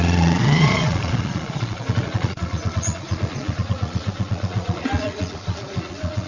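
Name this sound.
motorcycle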